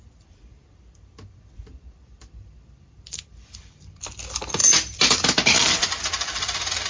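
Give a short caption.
Scattered light clicks and taps of small candy and plastic pieces being handled.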